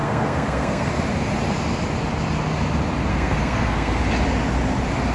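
Steady street traffic noise, with a low rumble growing a little louder about halfway through.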